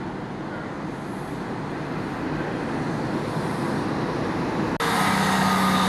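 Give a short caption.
Diesel passenger train running at the platform, a steady engine hum with a higher whine over wheel and rail rumble. The sound builds gradually.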